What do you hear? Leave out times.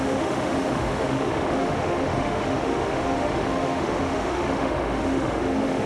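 Paint spray booth's ventilation running: a steady rush of air with a faint low hum.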